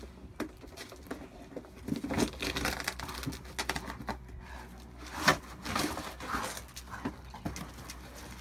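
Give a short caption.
Chocolate Labrador worrying a cardboard box with his mouth, shaking it and pushing it about on paving slabs: irregular crumples, scuffs and knocks of cardboard, coming in scattered bursts.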